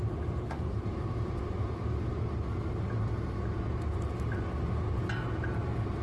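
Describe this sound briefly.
Steady low rumble and hum of the refrigeration rack's condenser machinery still running, with scattered short metallic clicks of a driver working the screws of a condenser fan motor's electrical cover.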